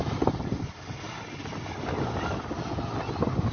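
A jet ski running as it carves spraying turns across the water, with wind buffeting the microphone throughout.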